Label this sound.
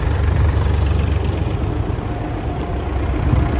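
tractor engine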